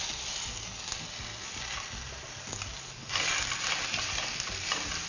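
Marinated chicken breast pieces, coated in paprika and flour, sizzling as they fry in a hot pan greased with cooking spray. The sizzle grows louder about three seconds in, with a few light knocks.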